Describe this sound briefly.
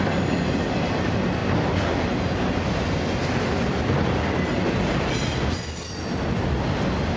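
Autorack freight cars rolling past at speed: a steady rumble and clatter of steel wheels on rail, with a few brief high wheel squeals.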